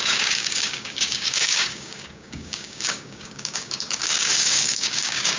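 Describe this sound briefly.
Clear plastic protective film on a diamond painting canvas crinkling as hands smooth it flat, in irregular bursts.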